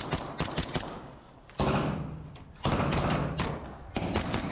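Military rifles firing blank rounds in quick succession. A fast run of shots comes first, then two louder close shots with a lingering echo about two and three seconds in, then more shots near the end.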